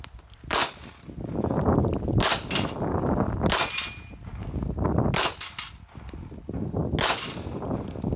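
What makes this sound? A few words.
handgun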